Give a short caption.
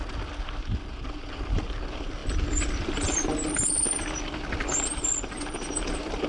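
Mountain bike rolling down a loose gravel dirt track: tyres crunching over stones and the bike rattling and knocking over bumps, with a low wind rumble on the microphone.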